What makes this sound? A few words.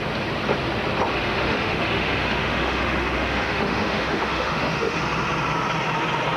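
diesel locomotive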